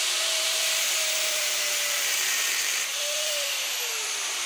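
Small angle grinder running at full speed, its cutting disc nicking alignment marks into a Salisbury axle's pinion, pinion nut and flange. About three seconds in it is switched off, and its whine falls steadily as the disc spins down.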